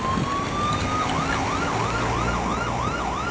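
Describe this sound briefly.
Emergency vehicle siren. A slow wail rises in pitch.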